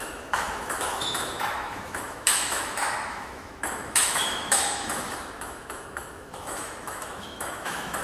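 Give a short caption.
Table tennis rally.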